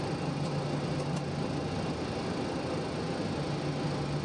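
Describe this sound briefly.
Boeing 737 take-off heard from the cockpit: jet engines at take-off thrust with a heavy rumble from the wheels on a bumpy runway.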